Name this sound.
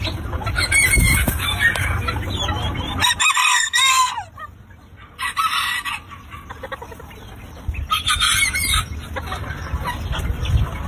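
rooster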